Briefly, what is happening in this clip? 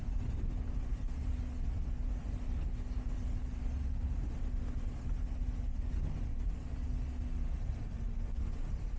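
Motor yacht running at speed: a steady drone from the boat.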